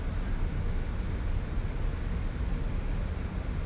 SPOT-Taipei Film House, Taipei - Environmental sounds
Environmental sounds, walking on the Road, Traffic Sound, Binaural recordings, Zoom H4n+ Soundman OKM II
6 February 2014, 14:18